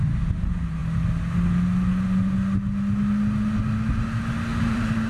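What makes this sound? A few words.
car engine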